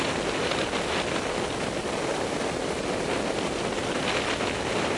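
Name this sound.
wind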